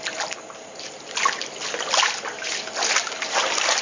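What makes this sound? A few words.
wading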